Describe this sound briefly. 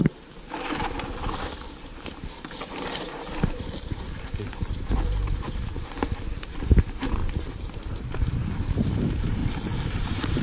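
Mountain bike being ridden over a rough forest trail: scattered knocks and rattles.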